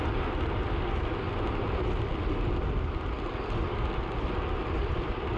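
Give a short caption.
Steady rush of wind over the microphone of a handlebar-mounted camera, with tyre and road noise, from a road bike riding at speed in a group.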